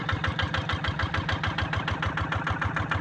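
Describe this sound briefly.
Kubota RD85 single-cylinder diesel engine on a walking hand tractor, running steadily with each firing stroke heard as a distinct regular pulse.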